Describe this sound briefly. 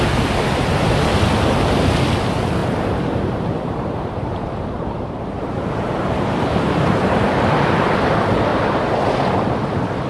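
Strokkur geyser erupting.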